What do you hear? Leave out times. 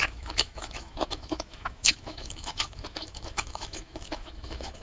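Close-miked chewing and crunching of a mouthful of food eaten by hand, with many short, irregular crunches and wet clicks.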